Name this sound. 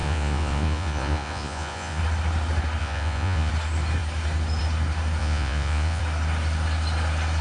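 diesel engine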